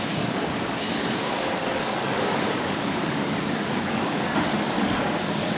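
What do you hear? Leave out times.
Water bottling line running: a steady, loud, even hiss-like machinery noise from the conveyor and plant equipment, with no distinct rhythm or individual knocks.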